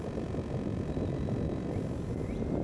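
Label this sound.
wind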